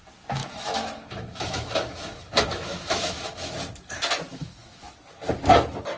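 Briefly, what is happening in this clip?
Sheet-metal blower housing of a Trane furnace being pushed into the cabinet on its rails: irregular metal knocks and scrapes.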